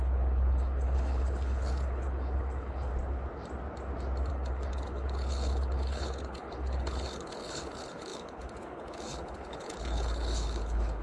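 Steady rushing outdoor noise with a low rumble, broken by small clicks and scrapes that are thickest around the middle. The rumble drops out for a couple of seconds after the middle and returns near the end.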